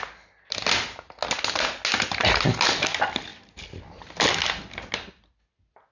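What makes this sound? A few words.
plastic bottle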